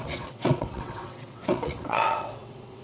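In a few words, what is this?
knife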